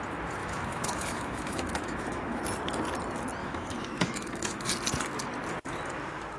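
Keys jangling as a wooden front door is unlocked and pushed open, with a few light clicks, over a steady background hiss.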